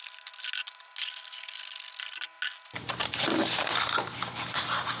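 Scissors snipping through a stiff plastic blister pack with a few sharp clicks, then the plastic crackling and crinkling as the pack is pulled open, busier from about halfway through.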